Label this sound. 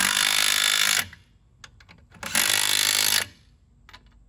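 impact wrench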